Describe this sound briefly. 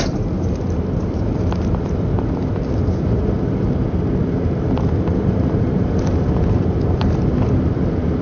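Car being driven at town speed, heard from inside the cabin: a steady engine and tyre rumble with a few brief faint ticks.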